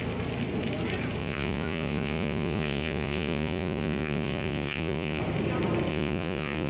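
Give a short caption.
Large open fire of seized cannabis bricks burning: a steady hiss with a few sharp crackles and pops scattered through it.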